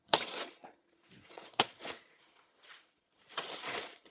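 Footsteps crunching through dry leaf litter and undergrowth: several separate rustling crunches, with one sharp click about halfway.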